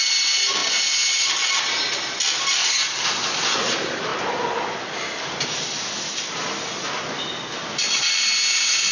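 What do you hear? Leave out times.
Laser pipe cutting machine cutting a steel channel section: a loud steady hiss from the cutting nozzle and spark spray.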